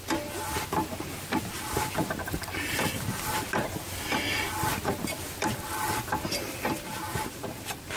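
Threading die in a hand die stock being turned on a steel stud clamped in a vise: faint metal scraping with uneven sharp clicks, one or two a second, as the die is worked round the threads.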